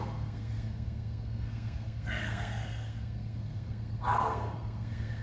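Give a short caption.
A man breathing hard from exertion while lifting dumbbells.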